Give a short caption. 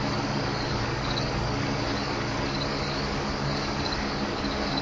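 Steady ambient soundscape: a low hum over a soft hiss.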